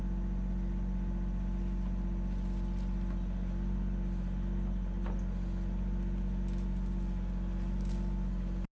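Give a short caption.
Mahindra 1626 compact tractor's three-cylinder diesel engine running steadily while its backhoe works, with a few sharp knocks scattered through.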